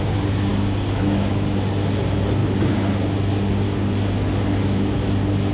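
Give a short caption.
Drum coffee roaster running while roasting green coffee beans.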